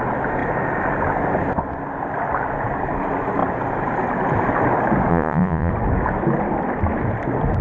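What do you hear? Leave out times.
Muffled underwater noise picked up through a camera's waterproof housing.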